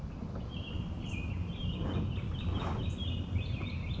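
Birds chirping and singing in short repeated phrases over a steady low background rumble, with a couple of faint knocks around the middle.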